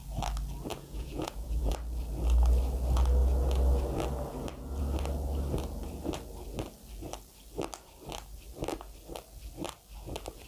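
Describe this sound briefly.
Raw uncooked white rice being crunched and chewed with the mouth closed.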